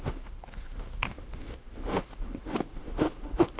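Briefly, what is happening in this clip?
Crushed ice coated in matcha powder being bitten and chewed, a dense, continuous run of sharp crunches and crackles.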